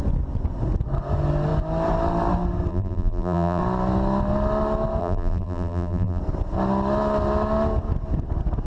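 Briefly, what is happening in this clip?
Porsche Boxster GTS engine revving up through the gears in a series of rising pulls, each ending in a short drop as the gear changes.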